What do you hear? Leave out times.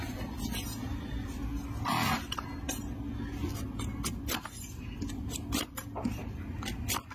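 A broad steel hoof-cutting blade being struck and chopped down through an overgrown donkey hoof against a wooden stool.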